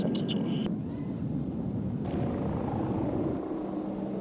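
Royal Air Force Tornado F.3's twin RB199 turbofan engines running at low power as the jet taxis: a steady jet noise with a low hum, shifting abruptly about a second in and again near the end.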